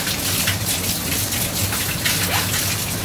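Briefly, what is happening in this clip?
Steady rain falling.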